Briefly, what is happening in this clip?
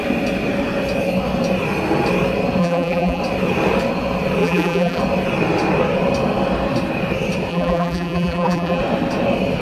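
Handheld torch flame running with a steady hiss over wet acrylic paint, heating it to bring silicone-oil cells to the surface.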